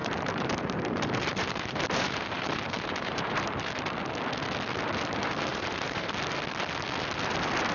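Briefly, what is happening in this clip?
Strong wind buffeting the microphone.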